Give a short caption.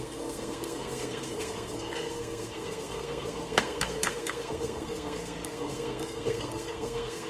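Electric stand mixer running steadily at medium speed, beating butter and sugar in a stainless bowl.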